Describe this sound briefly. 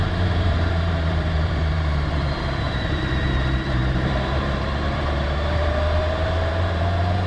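BMW K1300R inline-four motorcycle engine running on the move, its pitch rising slowly several times as the throttle opens, under a steady rush of wind and road noise.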